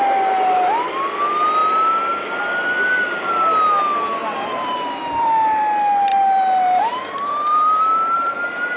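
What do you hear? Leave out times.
A wailing siren.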